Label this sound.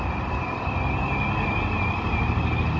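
bus engine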